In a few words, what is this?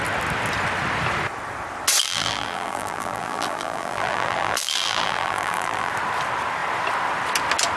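air rifle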